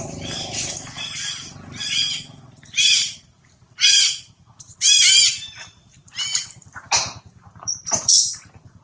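Young macaque giving a series of short, high-pitched squealing calls, roughly one a second, a few with a rising-then-falling pitch. Two sharp clicks near the end, the second the loudest sound.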